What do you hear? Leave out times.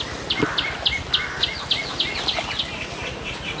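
Water splashing and sloshing as a person wades through a pond thick with water hyacinth.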